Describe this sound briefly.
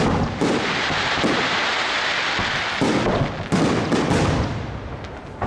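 Aerial fireworks shells bursting in quick succession: a dense, irregular run of bangs over a continuous high hiss.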